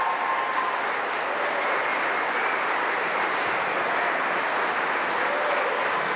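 Audience applauding steadily, with a few faint voices audible over the clapping.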